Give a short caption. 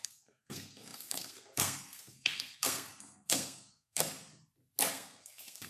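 Pink white-glue slime squished, stretched and folded by hand in quick runs of short squishing and popping sounds, freshly activated and no longer sticky.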